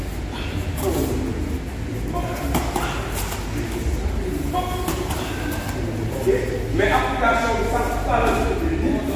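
A man's voice in short, intermittent stretches of speech, with the longest run near the end, heard in a large hall over a steady low hum.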